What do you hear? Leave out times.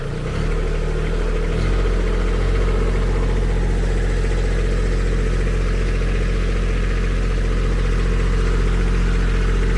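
Kubota B2601 compact tractor's diesel engine running as it powers the backhoe.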